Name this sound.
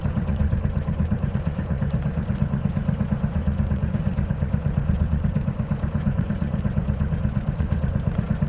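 boat engine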